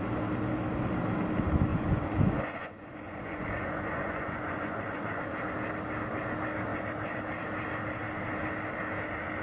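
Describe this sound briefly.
Gum-removal wand spraying hot water and steam onto concrete, a loud hiss that starts and stops several times as the trigger is worked, over the steady hum of the machine.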